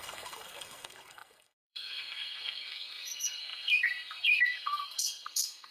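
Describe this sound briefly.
Birds singing.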